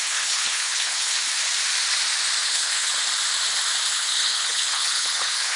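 Waterfall falling in thin streams down a rock face: a steady hiss of falling water.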